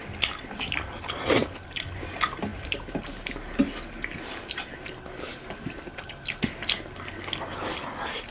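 Close-up eating sounds of two people eating fish curry and dhindo with their fingers: wet chewing, lip smacks and many short, irregular clicks.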